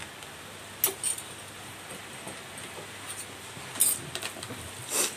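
Forks clicking and scraping against bowls of instant noodles while eating: a faint click about a second in, then a few more around four to five seconds in.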